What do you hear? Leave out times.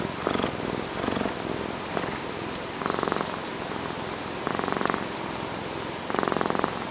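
A Tonkinese cat purring steadily.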